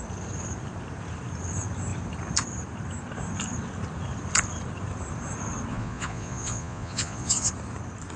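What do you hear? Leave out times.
Someone eating by hand and spoon: scattered light clicks and taps of the spoon against the plate, mouth sounds and the handling of a banana-leaf wrapper.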